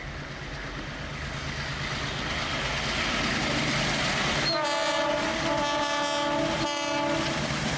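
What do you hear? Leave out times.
MLW diesel-electric locomotive approaching with its engine drone growing steadily louder.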